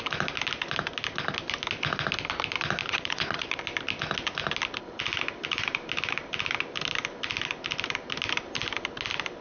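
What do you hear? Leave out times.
Typing on a KZZI K75 Pro gasket-mounted mechanical keyboard with pre-lubed Moment linear switches and double-shot PBT keycaps: runs of fast keystrokes with brief pauses between them. The lubed stabilizers give no ticks or rattles.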